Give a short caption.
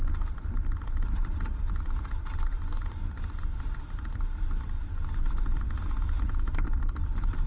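Suzuki Jimny driving on a dirt road: a steady low rumble with scattered knocks and rattles from the rough surface.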